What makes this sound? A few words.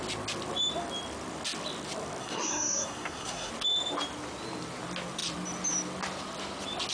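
bird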